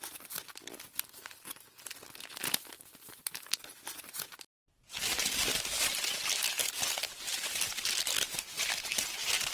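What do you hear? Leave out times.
Sheet of paper being crinkled and crumpled.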